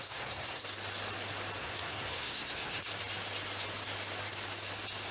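Mercator knife blade stroked lightly along fine 5000-grit sandpaper on a flat block, a faint dry scratching that eases off briefly about a second in. The edge is being honed back to shaving sharpness.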